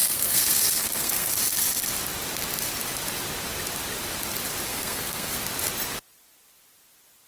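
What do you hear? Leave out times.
Malasada dough frying in hot oil.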